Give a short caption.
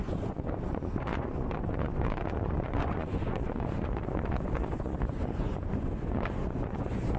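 Steady wind noise buffeting the microphone of a helmet camera on a Yamaha NMAX scooter riding at about 35–45 km/h, with the scooter's engine running underneath.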